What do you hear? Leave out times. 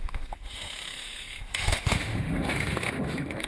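Action camera's own microphone in its housing: a few knocks from handling.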